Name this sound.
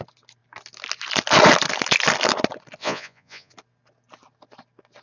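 card pack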